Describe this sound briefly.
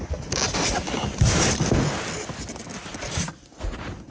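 Handling noises of a toy carousel and its packaging.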